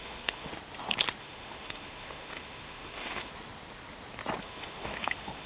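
Irregular soft crunches and crackles of footsteps over dry twigs and needle litter on a forest path.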